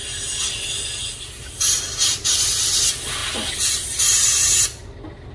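Compressed air blown from an air-hose blow gun through small carburetor parts to clear out their jets and passages: a steady hiss, then three louder blasts, stopping about four and a half seconds in.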